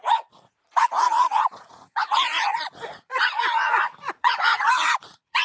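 Dogs barking repeatedly, a loud run of rough barks with short gaps between them.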